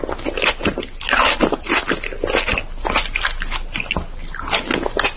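Close-miked chewing of a grape-filled mochi rice cake: wet, irregular mouth clicks and smacks, several a second, with some crunch.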